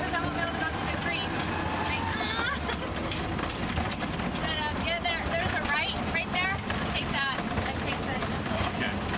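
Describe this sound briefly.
Open tour vehicle driving along a bumpy dirt track: a steady engine and road rumble with frequent jolts and rattles from the rough surface.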